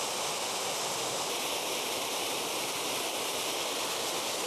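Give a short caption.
Waterfall rushing steadily, water pouring down over rocks into a pool below.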